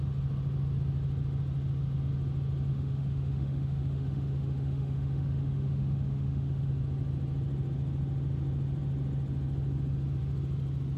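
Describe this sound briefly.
Robinson R44 Raven II helicopter in cruise, heard from inside the cabin: the steady drone of its Lycoming IO-540 six-cylinder engine and rotors, with a strong, unchanging low hum.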